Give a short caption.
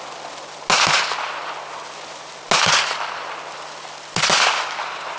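A 'Golden Rain' consumer firework battery firing its gold comet shots.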